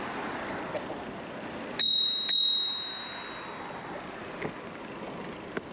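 Bicycle bell on a Brompton folding bike rung twice in quick succession, each strike ringing out clearly and fading over about a second, to warn a pedestrian walking ahead on the bike path. Steady traffic and wind noise runs underneath.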